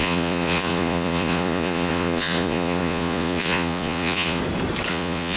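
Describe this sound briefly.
A person chewing a mouthful of hot meat, with a few scattered, irregular mouth clicks and lip smacks over a steady low room hum.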